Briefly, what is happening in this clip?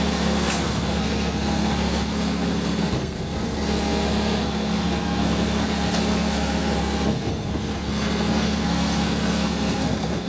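Fishing boat's engine running steadily: a constant low drone with a faint steady whine above it and a few light knocks.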